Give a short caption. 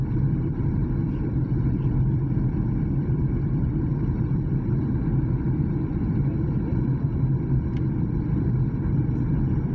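Steady cabin noise of a jet airliner in flight, heard from a window seat: a constant low hum of the engines and the rush of air over the fuselage, unchanging throughout.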